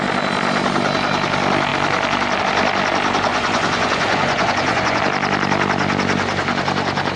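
Westland Whirlwind HAR.10 helicopter with its Gnome turboshaft engine, flying past low with a steady engine note and rotor noise. A rapid, even chop of the rotor blades stands out more clearly in the second half.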